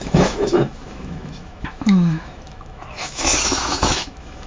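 Strands of raw marinated beef (yukhoe) being sucked off chopsticks into the mouth in a hissing slurp that lasts about a second, near the end. A brief hummed 'mm' comes about two seconds in.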